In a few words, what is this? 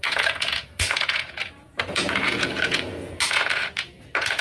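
wooden blocks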